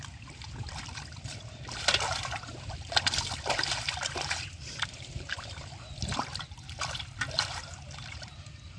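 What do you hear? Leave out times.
Hands splashing and sloshing in shallow muddy water, groping through the mud in short irregular splashes and trickles, busier in places, over a steady low hum.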